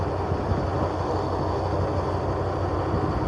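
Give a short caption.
Engine of a purse-seine fishing boat running steadily, heard from on board: a constant low drone with a faint steady high whine above it.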